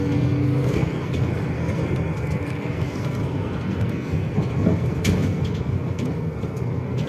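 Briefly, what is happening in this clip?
BKM 32100D trolleybus under way, heard from inside: a steady rumble of tyres and body, with the electric traction drive's whine slowly rising and falling in pitch, and a few knocks and rattles.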